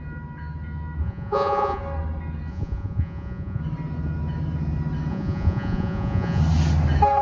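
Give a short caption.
Metrolink commuter train's diesel locomotive horn sounding a multi-note chord in blasts.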